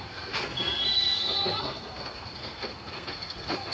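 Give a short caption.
A passenger train car running along the line: a steady rumble of wheels on the rails with scattered clicks.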